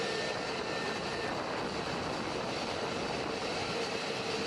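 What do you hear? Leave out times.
F-35A jet running on the ground: a steady rushing noise with a turbine whine held on several high tones.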